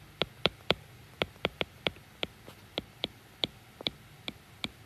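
A stylus tip tapping and clicking on a tablet's glass screen while words are handwritten: irregular light clicks, roughly three a second.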